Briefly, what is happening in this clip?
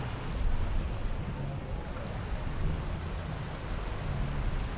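Small waves washing onto the sand.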